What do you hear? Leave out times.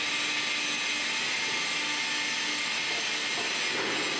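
Industrial machinery running steadily.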